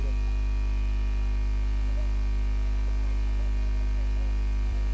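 Steady electrical mains hum with a stack of overtones, running unchanged.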